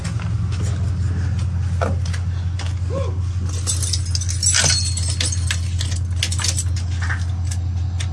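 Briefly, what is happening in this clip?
A steady low mechanical hum, with scattered light metallic clicks and jingles over it.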